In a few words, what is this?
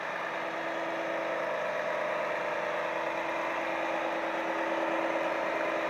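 truck engine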